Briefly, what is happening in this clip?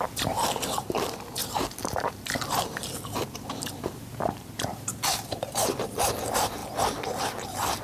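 Ice being bitten and chewed: a dense, continuous run of sharp crunches and cracks as the ice breaks between the teeth.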